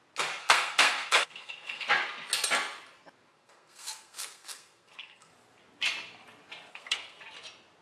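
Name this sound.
bicycle parts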